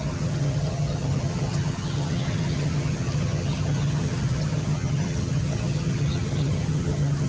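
A steady low rumble with a fainter hiss above it and no distinct events.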